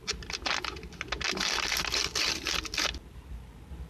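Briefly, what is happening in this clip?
A plastic M&M's candy bag being crinkled and torn open by hand.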